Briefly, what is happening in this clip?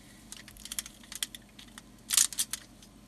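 Flux sizzling under a soldering iron tip as tin-lead solder melts onto aluminium foil.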